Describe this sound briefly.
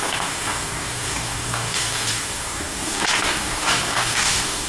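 A few sharp clicks and light knocks, scattered irregularly, from a computer mouse and small desk handling noises, over a steady low hum and hiss.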